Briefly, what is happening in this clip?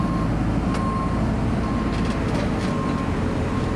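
Backhoe loader's diesel engine running steadily.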